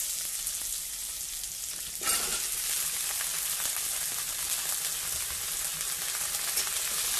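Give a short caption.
Sliced onions hitting hot oil in a kadai and frying: a loud sizzle starts the moment they go in.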